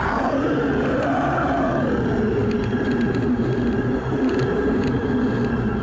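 A cow bellowing: one long, wavering moo that rises and falls in pitch and dies away about two seconds in, over a steady low rumble.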